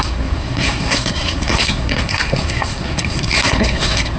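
Paper sticker sheet handled as a small sticker is peeled from its backing: faint rustling and crinkling with scattered light clicks, a little busier near the end.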